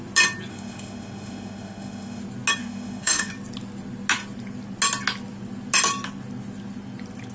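Metal cutlery stirring sauced bulgur dumplings in a glass bowl, clinking sharply against the glass about seven times at uneven intervals, over a steady low hum.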